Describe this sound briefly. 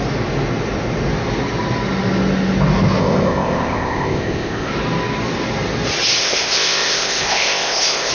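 Haas VF-0 vertical machining center cutting metal under coolant, with a steady hiss of spray and chips. The hiss grows stronger in two stretches.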